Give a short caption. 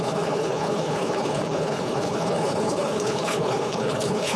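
Steady mechanical hum of room noise.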